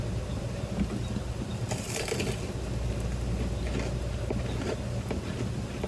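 A bite into a crisp-battered corn dog: a short crunch about two seconds in, then soft chewing clicks and mouth sounds.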